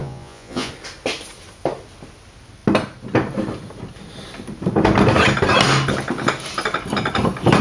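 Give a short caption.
Cast iron end cap of a bench vise being handled and test-fitted onto the vise body by hand: a few sharp metal knocks.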